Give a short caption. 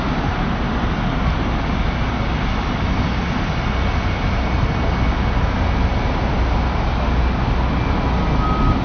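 Steady road traffic noise.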